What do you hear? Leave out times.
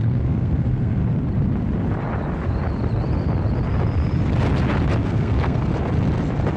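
Loud wind rushing and buffeting over the microphone of a camera carried by a downhill skier.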